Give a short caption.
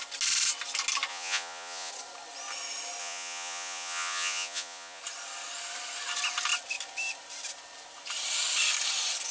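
Cordless drill drilling and driving screws through an aluminium diamond-plate golf-cart rocker panel, in a few short runs.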